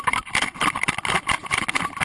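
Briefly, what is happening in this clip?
Handling noise from a GoPro Hero2 in its waterproof housing, worn on a Doberman's collar: a constant run of rapid, irregular scraping and knocking as the housing rubs and jolts against the dog while it moves.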